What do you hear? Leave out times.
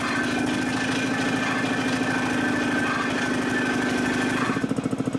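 Powered sugarcane crushing mill running steadily as cane is fed through its rollers.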